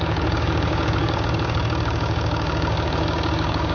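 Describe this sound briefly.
Land Rover Discovery 3's 2.7-litre V6 turbo-diesel (276DT TDV6) idling steadily.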